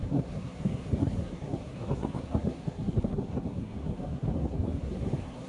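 Wind rumbling on the microphone in uneven gusts, over the sound of surf washing across shoreline rocks.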